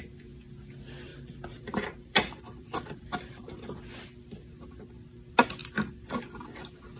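Light clicks and taps of small metal parts being handled and fitted by hand: the self-propel drive gear and collar going onto a Honda lawnmower's wheel axle, with a few sharper clicks about five to six seconds in.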